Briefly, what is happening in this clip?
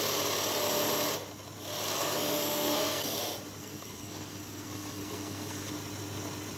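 A small electric power tool's motor running steadily.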